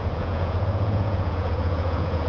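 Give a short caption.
Freightliner Class 70 diesel locomotive passing close by with a container train.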